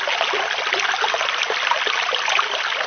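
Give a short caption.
Shallow stream flowing over stones, a steady light rushing and trickling of water with little deep rumble.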